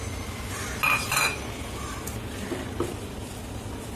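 A small stainless-steel bowl clinking twice against metal, about a second in, each strike short and ringing, as ground mutton is emptied from it into a frying pan.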